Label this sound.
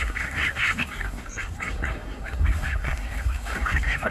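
duck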